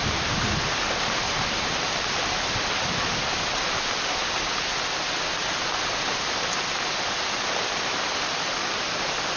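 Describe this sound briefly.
Steady rain with thunder.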